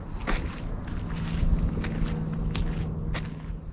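Footsteps on a dirt trail at a steady walking pace, about two steps a second.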